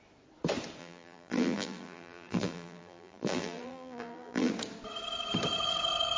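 A run of sharp hits, one about every second, each with a short ringing tail. A steady ringing tone like a telephone ring joins about five seconds in.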